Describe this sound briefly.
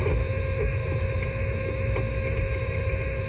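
Historic Alfa Romeo race car's engine idling steadily, heard from inside the cabin.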